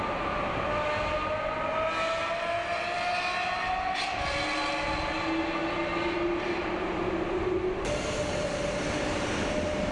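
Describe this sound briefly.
Lamborghini Aventador SV Roadster's naturally aspirated V12 running through an aftermarket Brilliant exhaust under hard acceleration. Its pitch climbs in long pulls and drops back at each gear change, several times over.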